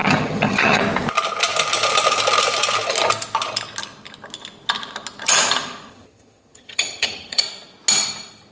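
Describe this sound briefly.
Metal clicks, knocks and clinks from handling a lathe's four-jaw chuck, rigged with an eyebolt and a crane.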